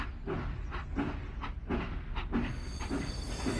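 Toy steam locomotive chugging: a steady rhythm of chuffs about three a second over a low steady hum.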